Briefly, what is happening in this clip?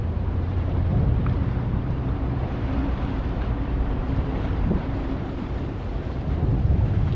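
Wind on the microphone over sea noise.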